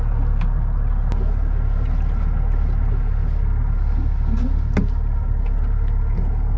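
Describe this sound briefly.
Outboard motor of a small open boat running steadily, a continuous low hum, with a few faint clicks.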